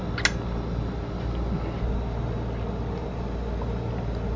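A steady low background hum, with one short, sharp click about half a second in.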